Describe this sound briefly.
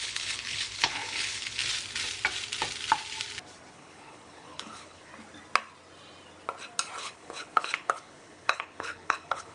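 Fried rice sizzling in a frying pan while a spatula stirs it, knocking and scraping against the pan.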